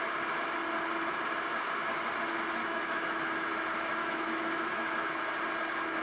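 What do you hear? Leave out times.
Electric stand mixer running steadily at one speed, a motor whirr with a constant hum, its twin dough hooks beating a wet brioche batter of flour and eggs in the bowl.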